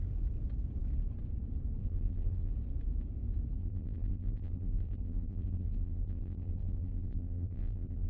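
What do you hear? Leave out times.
Vehicle driving on a gravel road: a steady low rumble of tyres and running gear, with scattered faint ticks through it.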